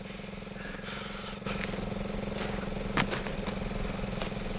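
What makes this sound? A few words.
dirt bike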